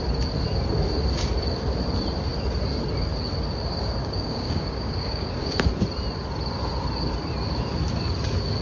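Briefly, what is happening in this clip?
A steady high-pitched insect trill with a low rumbling background and a few faint clicks.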